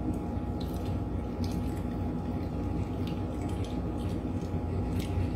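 Milk-and-egg mixture poured slowly through a metal mesh strainer into a ceramic teacup. It is faint: a few soft, scattered ticks and drips over a steady low room hum.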